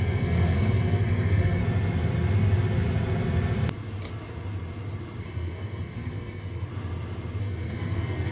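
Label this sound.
frying egg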